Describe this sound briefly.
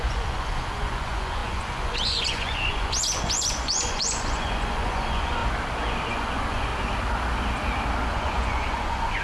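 Brown-eared bulbul calling.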